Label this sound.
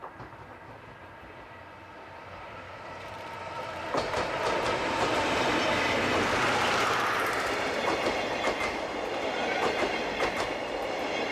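train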